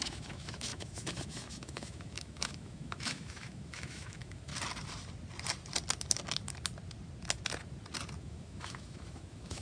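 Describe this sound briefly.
Clear plastic packet crinkling and paper rustling as small packaged journaling items and a kraft paper envelope are handled and unpacked by hand: irregular crackles and rustles with several louder bursts.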